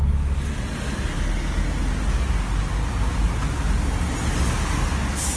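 Road traffic noise on a wet street beside a Dennis Trident double-decker bus running at its stop, with a short sharp hiss near the end.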